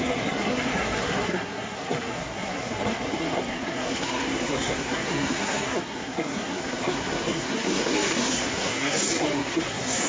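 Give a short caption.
A train running past at close range, its wheels clattering on the rails.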